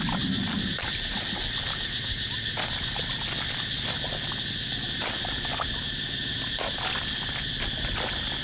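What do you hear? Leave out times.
Steady chorus of insects chirring in the paddy, with scattered sharp wet clicks and splashes as a hoe chops into mud in shallow water.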